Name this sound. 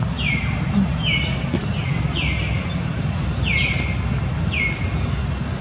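animal calls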